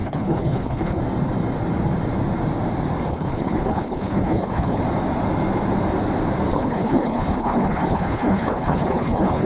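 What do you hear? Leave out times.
Steady rushing hum of the parked Boeing 777-200's cabin air-conditioning, growing slowly louder.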